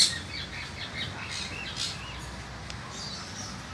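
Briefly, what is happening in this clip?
Sun conure calling.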